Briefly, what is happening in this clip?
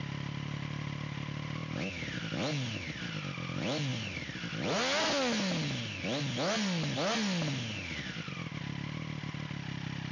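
2020 Triumph Street Triple RS's 765 cc three-cylinder engine running through an SC Project SC1-R exhaust with its baffle removed. It idles steadily.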